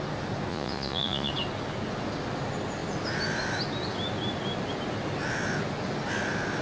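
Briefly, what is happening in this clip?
Crows cawing.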